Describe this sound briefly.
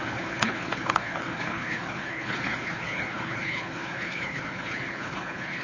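New Holland T7.245 tractor's six-cylinder diesel running steadily under load while pulling a Lemken reversible plough, fading slightly as it moves away.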